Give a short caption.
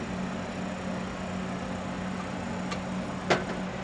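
Chopped onion and ground spice frying in oil in a steel kadhai: a steady sizzle over a low steady hum.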